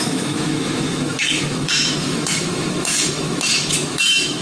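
Hand hammer striking a red-hot bar of 80CrV2 steel on an anvil: blows begin about one and a half seconds in and come about every half second, each with a short metallic ring, as the point of a chef's knife is forged. A steady low hum runs beneath.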